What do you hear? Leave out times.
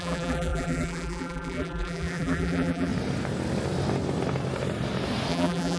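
Diesel semi-trucks passing close by on a highway, one after another: a steady engine drone with tyre and road noise.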